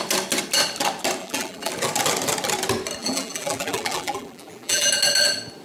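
Wire balloon whisk beating a runny sour cream, cream, egg and sugar mix in a glass bowl: a fast, even clicking of the wires against the glass, stopping about four seconds in. Just after that comes a short ringing clink of the whisk against the glass bowl.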